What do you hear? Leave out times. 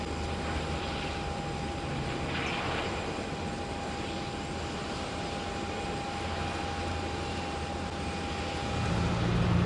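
Jet engines of an Airbus A380-800, its four Rolls-Royce Trent 900 turbofans, running as the airliner moves along the runway.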